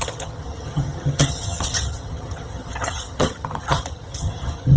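Plastic CD jewel case handled and turned over on a tabletop: a scatter of sharp clicks and taps, with a duller thump near the end.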